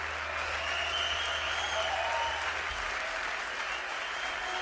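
A crowd applauding steadily, a dense even clapping with faint voices in it.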